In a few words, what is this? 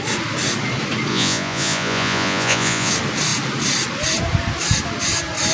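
spray can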